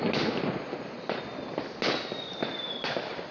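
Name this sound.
fireworks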